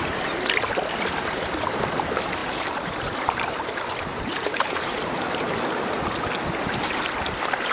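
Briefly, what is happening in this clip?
Sea water lapping and splashing against a sea kayak's hull as it is paddled toward a beach.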